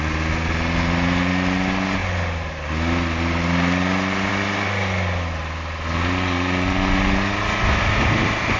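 Old Land Rover Series-style 4x4's engine pulling under load as it crawls up a muddy forest track. The revs rise and fall, ease off briefly about two and a half seconds in and again about five and a half seconds in, then climb again. A rougher rumble comes in near the end.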